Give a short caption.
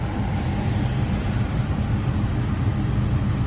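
Goodman gas furnace running a heat cycle.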